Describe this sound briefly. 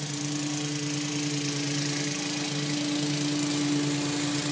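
Walk-behind lawn mower's 8.5 hp 270cc Honda single-cylinder engine running steadily under mowing load.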